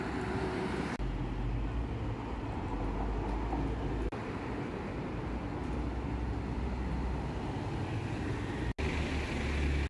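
Busy city street traffic, with diesel trucks and buses passing and a heavy low engine rumble over tyre and road noise. The sound changes abruptly several times.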